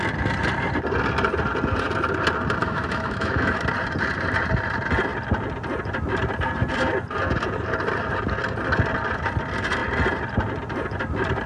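A small child's tricycle with hard wheels rolling over gravel and dirt, giving a steady rattling crunch throughout.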